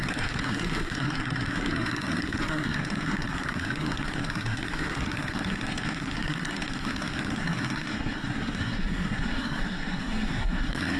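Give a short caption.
Kubota two-wheel walking tractor's single-cylinder diesel engine running with a fast, even knocking beat while it pulls a loaded trailer.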